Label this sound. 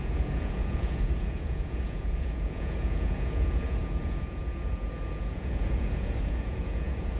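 bus engine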